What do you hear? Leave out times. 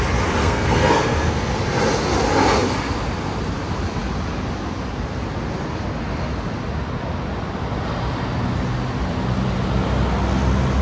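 Jet plane flying low overhead.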